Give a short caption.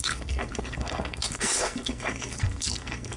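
Close-miked eating: biting, crunching and chewing seasoned boneless fried chicken and mouthfuls of instant noodles.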